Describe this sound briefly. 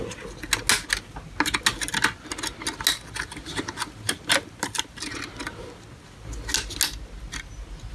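Irregular sharp clicks and taps of hard plastic parts of a Dyson DC41 cyclone assembly being handled and pressed together while a spring is worked into place.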